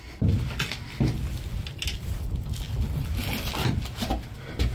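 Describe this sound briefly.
A few scattered knocks and clicks over a low rumble.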